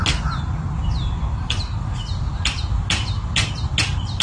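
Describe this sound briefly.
Birds calling over a low steady rumble.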